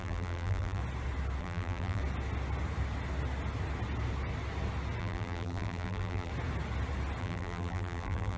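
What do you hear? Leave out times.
Steady rushing flight-deck noise of an airliner in cruise: airflow over the fuselage and engine hum, heaviest in the low end and unchanging throughout.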